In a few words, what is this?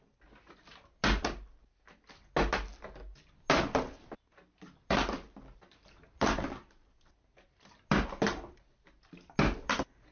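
knocking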